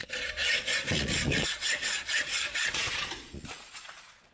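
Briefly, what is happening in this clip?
Hand-tool work at a workbench: a couple of long spells of rasping cutting strokes.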